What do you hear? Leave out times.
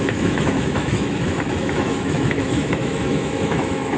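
Freight train hauled by a WDM-3D diesel locomotive passing close by, its flat wagons loaded with concrete sleepers, steel wheels clattering over the rail joints, with a steady hum that fades in and out underneath.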